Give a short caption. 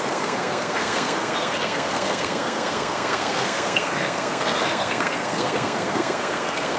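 Steady rush of a river's flowing water, with scattered faint, short, high chirps over it.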